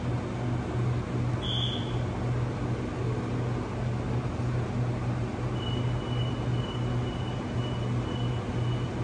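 Steady low hum from a stationary double-deck electric passenger train standing at an underground platform. Faint short high beeps repeat over the last few seconds.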